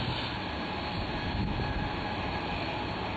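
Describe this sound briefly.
Airliner engines heard from beside the runway in a string of short clips, the sound changing abruptly at each cut. Airbus A320-family jets run on the runway and on approach, and a small high-winged regional airliner lands. The loudest stretch.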